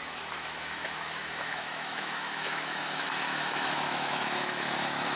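Motorcycle engine approaching, growing steadily louder and passing close by at the end.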